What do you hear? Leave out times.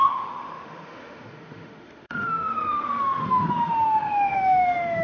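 Emergency vehicle sirens in city traffic.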